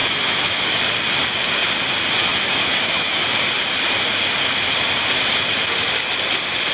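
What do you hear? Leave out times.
Mountain stream rushing over rocks in a steady, even wash of water noise.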